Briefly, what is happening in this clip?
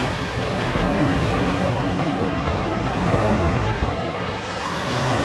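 Small sea waves breaking and washing up a sandy beach.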